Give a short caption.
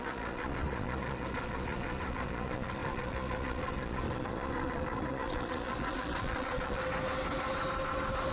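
Razor electric mini dirt bike's motor and chain drive whining under way: a rising whine that levels off to a steady high tone.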